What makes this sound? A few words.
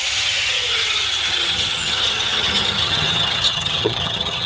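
angle grinder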